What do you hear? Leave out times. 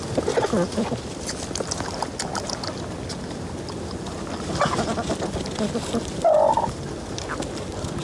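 Backyard hens clucking softly while drinking from a water bowl, with scattered light taps.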